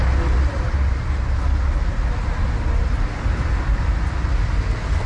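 City street noise: a steady low rumble with a fainter hiss above it.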